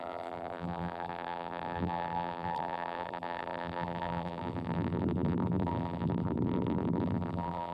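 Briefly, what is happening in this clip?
Airbus A320-family jet airliner's engines spooling up to takeoff thrust.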